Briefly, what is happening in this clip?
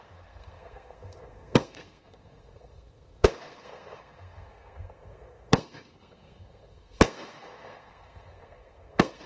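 World Class Fireworks 'Widow Maker' multi-shot cake firing aerial shells one after another.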